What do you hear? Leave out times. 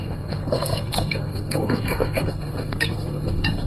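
Chopsticks clicking and tapping against porcelain bowls and a plate during a meal, with quiet chewing between the clinks.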